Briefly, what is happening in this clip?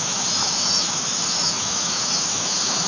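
A loud, steady chorus of summer cicadas.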